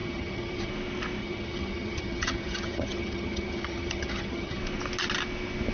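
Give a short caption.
Scattered sharp plastic clicks and taps from a Toshiba Satellite laptop's casing and parts being handled during disassembly, at irregular intervals, over a faint steady hum.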